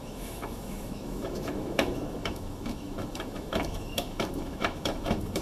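Light, irregular plastic clicks and taps of a wiring-harness plug being handled and pushed onto a washing machine's control board, the sharpest click about two seconds in.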